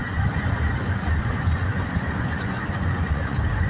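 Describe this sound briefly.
Steady road and engine noise heard from inside a moving car's cabin, a low rumble with tyre hiss above it.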